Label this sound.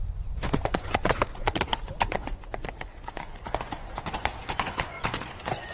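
horse hooves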